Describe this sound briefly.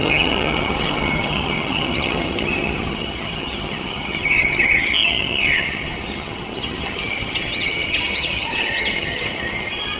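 Forest birds singing.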